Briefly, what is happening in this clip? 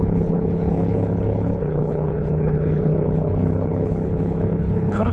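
Motorcycle engine heard from on the bike while cruising steadily on an open road.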